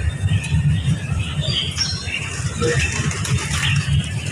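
A flock of domestic pigeons feeding on scattered grain, with short wing flutters and scattered brief high bird chirps.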